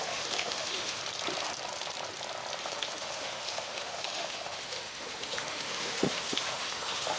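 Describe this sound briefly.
Heavy rain pouring onto brick paving and concrete: a steady hiss dense with the patter of drops.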